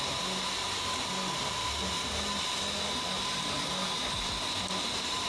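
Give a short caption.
FDM 3D printer laying down the first layer: the print head's cooling fan hums steadily while the motors give short low whines that start and stop as the head changes direction.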